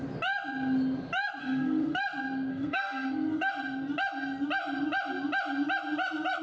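Siamang calling: a loud series of short rising barks over a steady low hum, about one a second at first and speeding up to about three a second near the end. It is the kind of loud call a mated pair seems to use to claim territory.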